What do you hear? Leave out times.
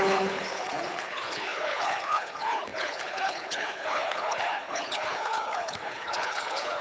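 Live basketball game sound in a gym hall: a basketball bouncing on the hardwood court, many short sneaker squeaks, and the voices of players and spectators.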